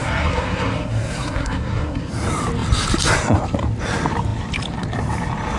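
Wind on the microphone and water lapping against the kayak, with one short splash about three and a half seconds in as a hooked fish is pulled out of the water.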